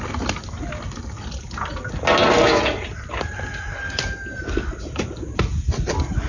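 A rooster crows once about two and a half seconds in. Around it come sharp knocks and clanks and a little dripping as a whole boiled cabbage is lifted dripping from its pot into an aluminium basin and cut at the core with a knife.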